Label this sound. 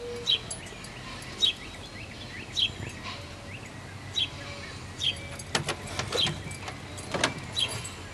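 dog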